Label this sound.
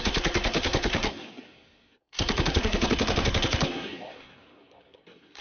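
machine gun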